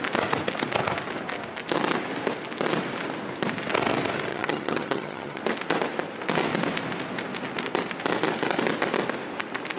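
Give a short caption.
Aerial firework shells bursting in a dense, continuous barrage: rapid, overlapping bangs and pops with no let-up.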